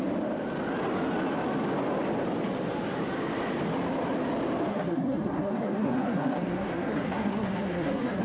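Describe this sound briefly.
Nemesis, a steel inverted roller coaster, with its trains running along the track past the supports: a continuous loud rumble of wheels on steel rails.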